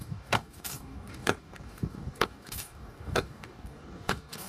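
Two honour guards' leather jackboots stamping on stone paving in a slow, high-kicking parade step: a sharp crack about once a second, the two marchers nearly in unison.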